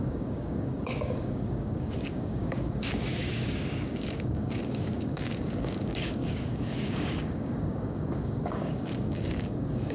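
Plastic wrap crinkling and packing tape being peeled and torn off a cardboard shipping tube, with scattered sharp clicks and rustles from handling the packaging, over a steady low hum.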